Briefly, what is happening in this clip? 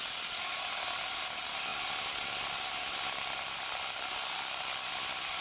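Steady hiss and whir of an xTool F1 Ultra laser engraver running a rust-removal pass over a rusty steel horseshoe, with no breaks or rhythm.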